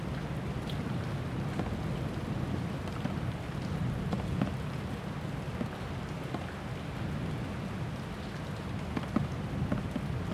Jourdain, Paris, France - Rain and thunderstorm [Jourdain]
Paris.
Orage entendu depuis le 3eme étage d'un immeuble.Pluie qui tombe dans une petite rue.
Rain and thunderstorm heared from the 3rd floor window .
20 June 2011